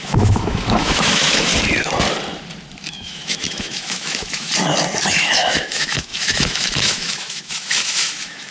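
Dry pine straw and twigs rustling and crackling as a hand searches the ground, with sharp knocks about half a second and seven seconds in. Brief wavering voice-like sounds come around a second and a half and five seconds in.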